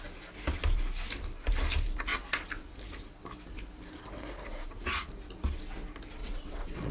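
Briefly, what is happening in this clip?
Close-miked eating sounds: wet chewing, lip smacks and mouth clicks as rice and meat curry are eaten by hand, with the soft squish of rice being mixed by fingers. A faint steady hum runs underneath.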